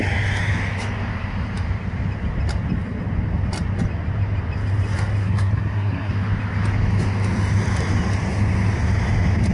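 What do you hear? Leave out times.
TasRail TR class diesel-electric locomotives, TR13 leading, running with a steady low engine rumble as the freight train approaches slowly.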